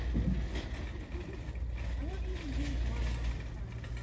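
Shopping cart rolling across a hard store floor with a steady low rumble. Other people talk in the background.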